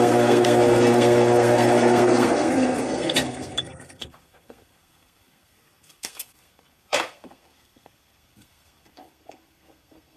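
Grizzly G9972Z bench lathe running with a steady hum, then switched off about two and a half seconds in and spinning down to a stop over the next two seconds. After that come a couple of light clicks and one sharp click.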